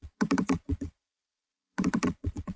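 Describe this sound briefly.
Computer keyboard being typed on in short bursts of quick keystrokes, with brief pauses between the bursts.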